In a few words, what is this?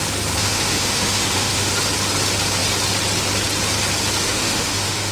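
background noise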